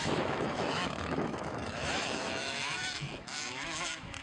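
Mini motocross bikes' small two-stroke engines running on the track, their pitch rising and falling with the throttle in the second half, mixed with wind buffeting the microphone.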